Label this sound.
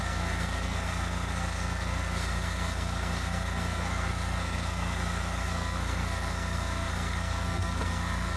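air compressor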